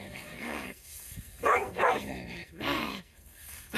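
A dog barking in play, in short sharp barks: two close together near the middle and others about a second apart.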